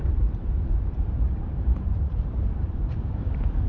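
Steady road traffic noise from passing cars, a continuous low rumble with no single event standing out.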